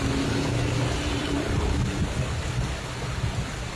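Car driving slowly through street floodwater, heard from inside the cabin: a steady low engine rumble with the wash of water around the car.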